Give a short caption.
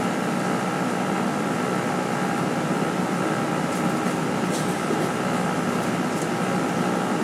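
London double-decker bus running, heard from on board: a steady engine drone with several held tones over road noise.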